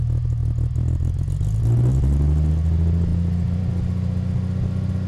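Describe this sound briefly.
1974 Triumph TR6's straight-six engine running through a Pacesetter exhaust, harsh and loud.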